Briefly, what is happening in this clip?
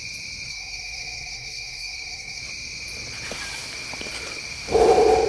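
Steady chorus of crickets.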